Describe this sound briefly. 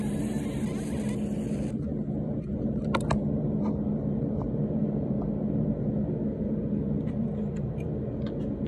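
Steady motor hum with a constant low drone.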